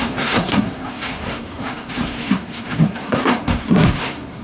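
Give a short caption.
A dog pawing and digging at the inside of a cardboard box, scratching and rustling the cardboard and torn packing paper in irregular bursts.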